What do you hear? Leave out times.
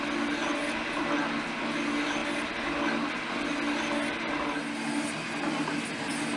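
G&E metal shaper running, its ram stroking back and forth in a steady repeating rhythm as a shear tool cuts across an aluminum plate.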